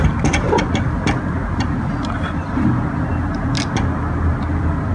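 A few light, sharp clicks and taps of small handling, scattered irregularly, over a steady low hum.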